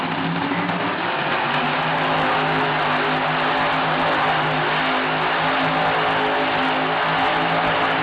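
Grave Digger monster truck's supercharged V8 engine held at high, steady revs as the truck spins donuts on the dirt, loud and unbroken.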